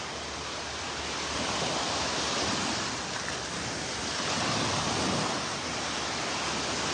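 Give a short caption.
Small surf breaking and washing up on a sandy beach.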